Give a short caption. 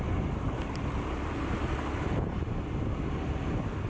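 Wind buffeting the microphone of a moving Honda 125 cc-class scooter, over the scooter's engine and the tyre and road noise.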